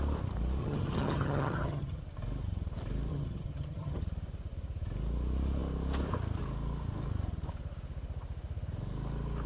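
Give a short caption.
A small motor scooter's engine running and revving up and down as it is ridden over a rough track, with knocks and rattles from the bike jolting over the ground.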